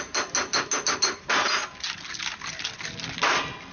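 Ice and drink rattling inside a steel tumbler clamped over a glass as a kulukki sarbath is shaken hard: a quick run of sharp clinks, about six a second, then two longer rattling swishes, about one and a half seconds in and again near the end.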